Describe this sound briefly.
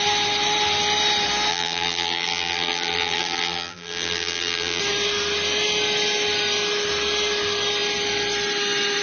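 Krisbow portable car vacuum cleaner, powered from the cigarette-lighter socket, running with a steady high whine as its flat nozzle is worked over carpeted floor mats.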